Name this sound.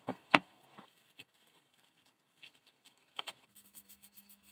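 wood rasp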